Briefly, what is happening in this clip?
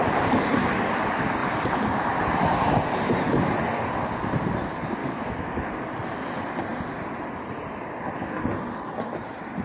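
Street traffic: cars passing one after another, their tyre and engine noise swelling and fading.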